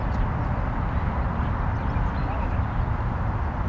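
Steady outdoor background noise with a low rumble and no distinct event.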